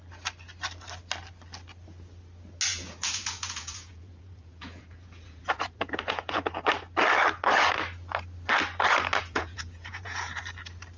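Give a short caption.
Hard plastic pieces of a cat treat puzzle being slid and rattled by hand: the ladybug-shaped cups are pushed back and forth in their tracks to drop a treat out. The sound comes in irregular bunches of quick scraping and clicking strokes, with short quiet gaps between.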